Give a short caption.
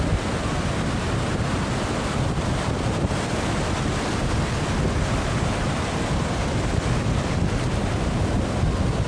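Ocean surf breaking and washing in at the shoreline, a steady loud rushing, with wind buffeting the microphone.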